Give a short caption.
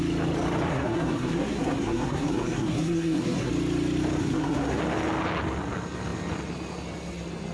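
Motorcycle engine running while riding along a rough road. The engine note holds fairly steady, with a few louder stretches of rushing noise.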